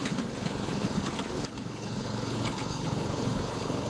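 Miniature ride-on railway train running along its track: a steady mechanical drone, with scattered clicks and clacks from the wheels and cars.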